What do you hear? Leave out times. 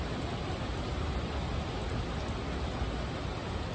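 Steady rainfall: an even, unbroken hiss of falling rain.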